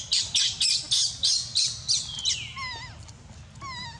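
Baby macaque screaming: a quick run of short, shrill squeals, about three a second, then a falling squeal and softer whimpering cries.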